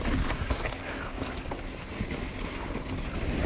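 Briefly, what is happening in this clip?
Wind rushing over the microphone with heavy rumble from a mountain bike running down a dirt trail.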